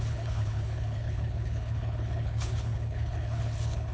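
Jeep Wrangler engine idling steadily close by, with two short rustles about two and a half and four seconds in.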